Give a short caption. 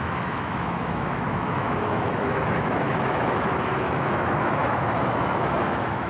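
Fast multi-lane motorway traffic: a continuous rush of tyres and engines that swells and eases as vehicles pass, with faint whines that drop in pitch as each one goes by.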